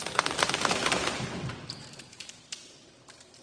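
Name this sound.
dog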